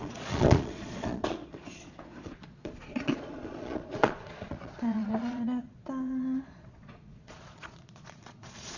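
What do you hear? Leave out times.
A cardboard shipping box being opened and unpacked: a box cutter slitting the packing tape, cardboard flaps and plastic wrapping handled and crinkling, with repeated knocks and clicks as things are moved.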